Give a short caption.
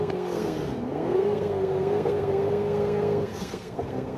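1969 Camaro's 572 cubic inch twin-turbo big-block V8 pulling hard through the gears, the revs climbing and dropping back at each shift, with a high turbo whistle during the pulls.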